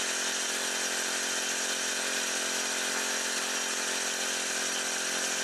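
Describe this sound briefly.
Small gas engine of a portable capstan winch running steadily at speed while its drum hauls a log up onto the trailer by rope.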